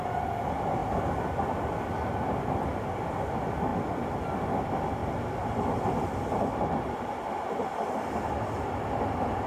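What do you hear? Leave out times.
Kintetsu 6020 series electric train running, heard from inside the carriage.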